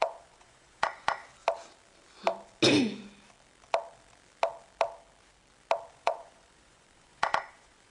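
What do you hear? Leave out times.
Online chess move sounds.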